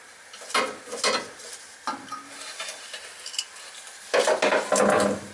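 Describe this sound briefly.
Scattered clicks, knocks and light metallic clatter of gloved hands and tools working inside a gas furnace cabinet.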